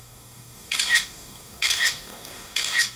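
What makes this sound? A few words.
camera shutter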